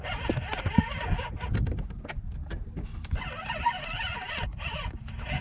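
Wind rumbling on an action camera's microphone, with scattered clicks and knocks from a rod and spinning reel being handled while a fish is played.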